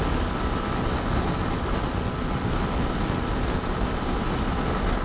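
Honda Hornet 160R's single-cylinder engine running steadily at highway cruising speed, mixed with the steady rush of wind and road noise on the action-camera mic.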